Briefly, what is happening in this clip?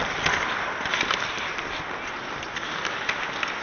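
Ice hockey play heard from inside a goalie's helmet: skate blades scraping the ice.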